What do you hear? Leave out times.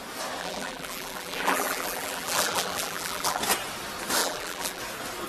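Irregular knocks, clatters and scrapes of hands and gear being moved about in a concrete sump pit.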